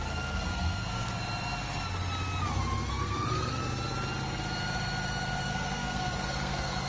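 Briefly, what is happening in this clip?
Swiss Panzer 61 tank's Mercedes-Benz diesel engine running under way across grass, a steady low drone under a high whine.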